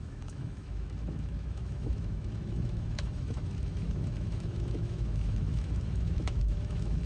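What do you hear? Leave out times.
Car cabin noise in the rain.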